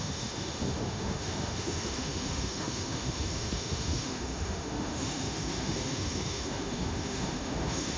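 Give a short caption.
Steady rumble of a train carriage's wheels running on the rails, heard from the carriage window, with high-pitched wheel squeal coming and going.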